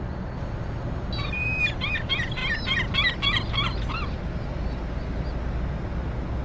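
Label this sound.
bird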